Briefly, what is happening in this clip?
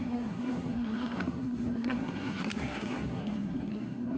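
Wind and light water noise around a kayak, under a steady low hum from a distant motorboat engine, with a few faint clicks.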